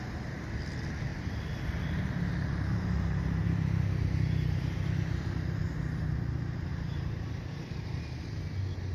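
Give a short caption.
Jet engines of an Airbus A330-343, Rolls-Royce Trent 700s, at takeoff power as the airliner climbs away.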